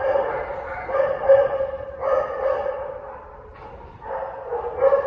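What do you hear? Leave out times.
A dog in a wire crate vocalizing repeatedly.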